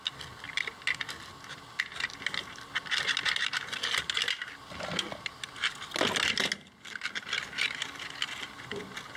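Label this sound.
plastic parts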